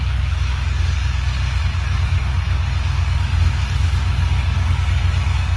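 Farm tractor pulling a round baler through hay, heard from a distance: a steady low engine drone under an even hiss.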